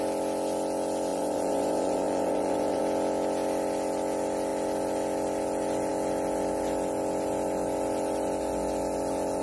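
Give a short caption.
Air compressor running steadily with a constant hiss of air, supplying an HVLP spray gun.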